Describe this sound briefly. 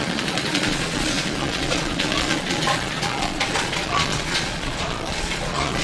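Metal farrowing crates clinking and rattling again and again over a steady low machine hum in a pig barn.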